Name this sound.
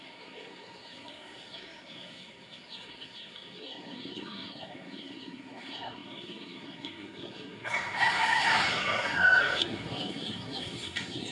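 rooster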